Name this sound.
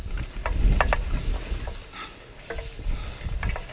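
skis on snow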